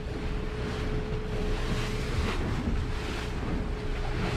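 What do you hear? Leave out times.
Stabicraft 2050 Supercab boat running at slow cruise through choppy water: a steady engine drone with a constant thin whine, water splashing against the hull, and wind buffeting the microphone in gusts.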